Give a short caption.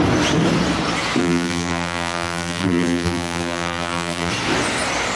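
Several 2WD 17.5 electric RC buggies racing, their brushless motors and tyres making a steady whir with some rising and falling whine. Short thumps come at irregular moments from cars landing jumps and hitting the track.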